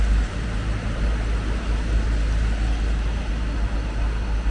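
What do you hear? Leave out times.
Hyundai crawler excavator's diesel engine running steadily at low revs.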